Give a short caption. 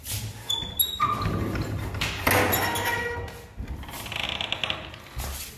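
A door being shut and locked by hand: knocks, metallic clicks and rattles of the latch, lock and key.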